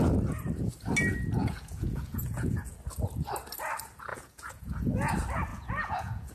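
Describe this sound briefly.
Dogs vocalizing during rough play.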